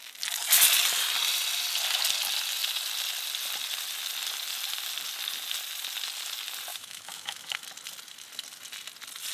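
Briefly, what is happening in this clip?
Small clicks and knocks over a crackling wood fire.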